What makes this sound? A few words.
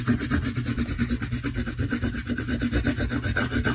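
oil pastel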